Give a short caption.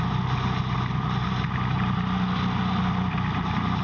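Jet boat engine running steadily under way, a continuous drone over a rushing noise.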